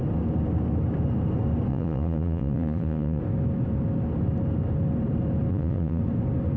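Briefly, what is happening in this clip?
Airbus A319 jet engines and airflow at climb power, heard inside the cabin over the wing.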